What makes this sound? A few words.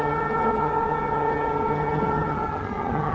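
warning siren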